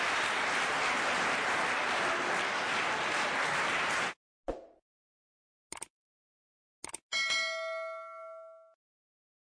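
Audience applauding, cut off abruptly about four seconds in. Then silence broken by three short clicks and a single bell-like ding that rings and fades for about a second and a half before stopping short.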